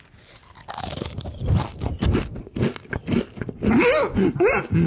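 Potato chips bitten and chewed right at the microphone, with a string of sharp, crisp crunches. Near the end comes a loud, wavering hum from the closed mouth while chewing.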